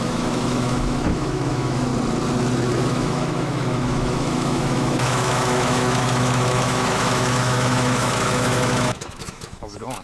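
Cub Cadet riding lawn mower running steadily while mowing, its sound growing brighter about halfway through and cutting off abruptly just before the end.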